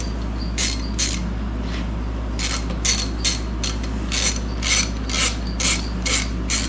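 Hand ratchet wrench clicking in repeated short strokes, about two a second with a brief pause about one and a half seconds in, as it works a bolt loose on an aluminium MerCruiser sterndrive gimbal housing. A steady low hum sits underneath.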